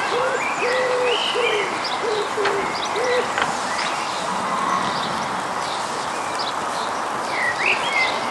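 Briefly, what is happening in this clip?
Birds calling outdoors.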